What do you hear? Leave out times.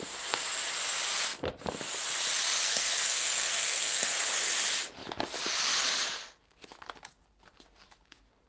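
Air hissing out of the valve of a LuminAID PackLite Max inflatable lantern as it is squeezed flat, with its plastic body crinkling.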